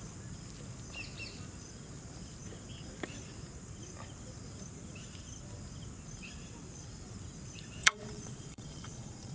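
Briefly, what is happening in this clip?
Outdoor ambience of birds chirping and insects.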